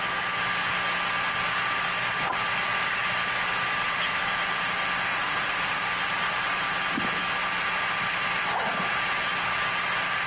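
Steady hiss with a low hum and faint steady tones, the background of the Apollo 8 crew's onboard voice recording. One sharp click comes about two seconds in, and two fainter blips come near the end.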